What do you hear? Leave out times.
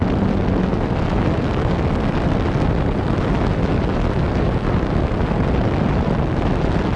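Loud, steady wind rush on the microphone of a drone-borne camera, with the faint low hum of the drone's motors under it.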